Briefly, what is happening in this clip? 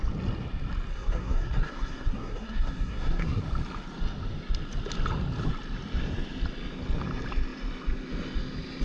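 Double-bladed kayak paddle dipping and pulling through seawater in repeated strokes, with splashing water and wind rumbling on the microphone.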